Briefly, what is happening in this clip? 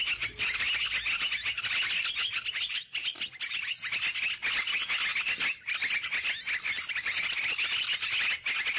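Yellow-vented bulbuls (trucuk) chattering without a break: a loud, dense lure recording of many overlapping calls, made to draw wild bulbuls in for trapping.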